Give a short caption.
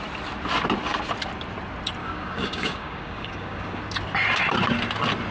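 Eating sounds from a takeout burrito bowl: a utensil scraping and clicking against the bowl, with chewing, in scattered bursts.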